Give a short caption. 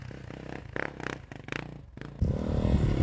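Snowbike engine (a dirt bike on a snow track kit) revving up and down hard as it plows through deep powder.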